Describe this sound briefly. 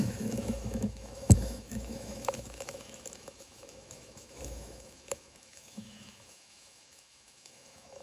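Handling noise from the scoped rifle with the phone mounted on it.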